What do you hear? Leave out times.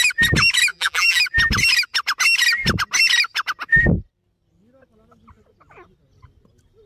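Teetar (francolins) calling loudly.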